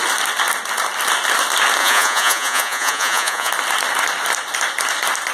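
An audience applauding: many people clapping steadily and without a break.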